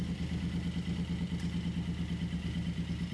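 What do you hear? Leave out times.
Suzuki Boulevard M109R's 1783 cc V-twin idling steadily with an even, rapid pulse.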